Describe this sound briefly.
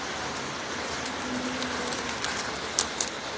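Steady, even background hiss.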